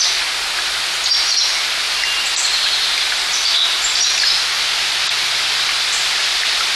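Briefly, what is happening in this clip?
Mountain spring water trickling steadily.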